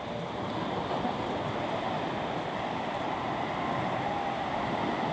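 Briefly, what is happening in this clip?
Small waves washing onto a sandy beach, a steady even rush of surf.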